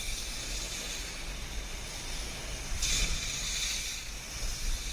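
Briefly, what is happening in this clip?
Wind buffeting the body-mounted camera's microphone while a wakeboard cuts and sprays across the water on a cable tow, a steady rushing hiss with a low rumble.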